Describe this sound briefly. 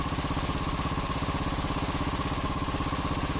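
ATV engine idling steadily, a rapid, even putter that holds the same pace throughout.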